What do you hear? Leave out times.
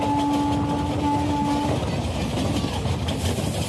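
Indian Railways express passenger train running at speed, heard from an open coach doorway: a steady rush of wheels on the rails and wind with a rattling clatter.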